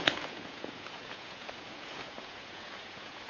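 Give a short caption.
Footsteps crunching and rustling through dry straw and leaf litter.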